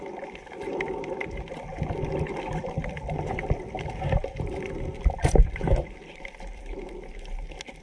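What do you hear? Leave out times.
Water gurgling and sloshing around an underwater camera.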